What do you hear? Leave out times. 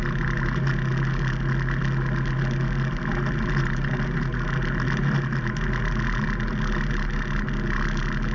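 Can-Am Maverick Trail 800 side-by-side's Rotax V-twin engine running steadily under way, its pitch dipping and rising a few times as the throttle changes.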